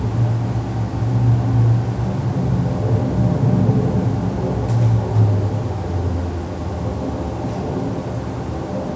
Poznan, Piatkowo district, ul. Mateckiege, hallway - air vent
recorded through an air vent. wailing wind, sparse sounds or the outside world. cracks come from expanding plastic bottles that were flattened a few minutes earlier.
6 September 2013, 12:02